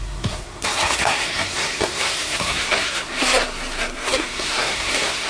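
Paper-like rustling and light crinkling as a rolled diamond painting canvas is unrolled and pressed flat by hand, with small crackles and soft knocks of handling throughout.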